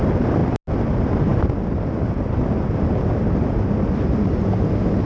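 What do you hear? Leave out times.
Steady tyre roar and wind buffeting on a microphone mounted low beside the rear wheel of a 1986 Chevrolet Monte Carlo SS driving over rough, patched pavement, with the small-block V8's Flowmaster exhaust rumbling underneath.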